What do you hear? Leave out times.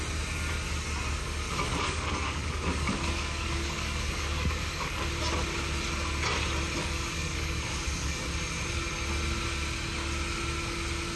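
Heavy diesel machinery idling, a steady low rumble, with a few scattered knocks.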